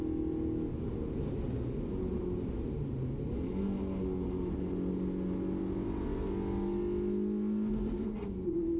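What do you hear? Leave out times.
Renault Clio 172's 2.0-litre four-cylinder engine heard on board at full throttle.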